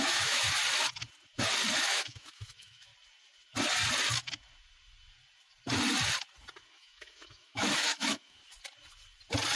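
Brother computerized sewing machine stitching in six short runs, starting and stopping each time as the fabric is guided through, each run about half a second to a second long.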